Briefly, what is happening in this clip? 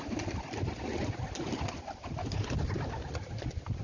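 A flock of domestic pigeons cooing while feeding.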